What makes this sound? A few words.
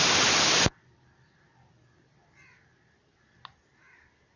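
hiss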